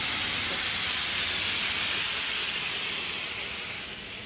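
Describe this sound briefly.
NSW D59-class steam locomotive 5917 passing close by, hissing loudly as steam blasts from its open cylinder drain cocks in regular pulses.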